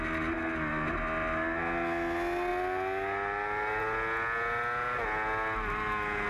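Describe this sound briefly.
2008 Yamaha R6's inline-four engine under racing load.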